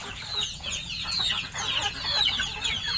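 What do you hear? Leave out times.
Young chickens cheeping, a dense stream of short, high, falling peeps.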